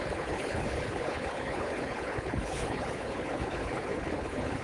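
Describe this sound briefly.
Small ocean waves washing in over rocks and sand.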